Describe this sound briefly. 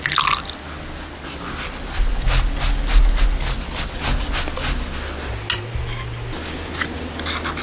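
Wire whisk stirring a runny sugar glaze in a glass bowl.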